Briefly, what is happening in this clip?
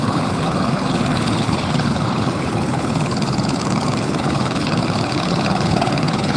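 Engines of outrigger fishing boats running steadily, blended with the steady rush of waves.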